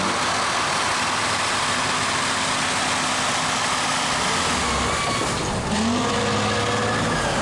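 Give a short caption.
Off-road truck's diesel engine revving under load, its pitch rising and falling again and again as the driver works the throttle.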